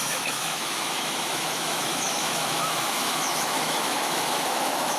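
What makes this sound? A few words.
ambient noise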